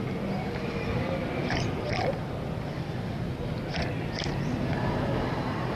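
About five short, sharp clicks or taps spread over a few seconds, over a steady low background rumble.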